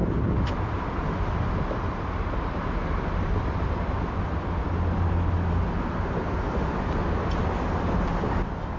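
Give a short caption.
Steady road traffic noise from nearby city roads.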